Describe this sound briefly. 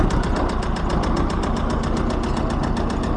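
Lamborghini R230 tractor's diesel engine running as it is driven.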